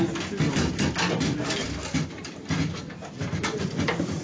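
Foosball in play on a wooden table: many quick, sharp knocks and clacks as the ball is struck by the player figures and hits the table walls, with rods sliding and rattling.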